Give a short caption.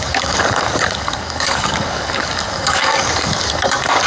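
Metal slotted spatula stirring raw shell-on shrimp, clams and diced surimi and vegetables in a large pot.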